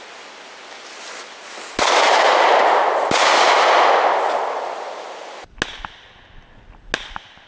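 Gunshots from a Glock 43 9mm pistol: two sharp reports over a loud rushing hiss that fades over about three seconds, then two more shots about a second and a half apart and a fainter report near the end.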